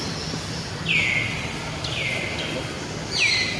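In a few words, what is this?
animal calls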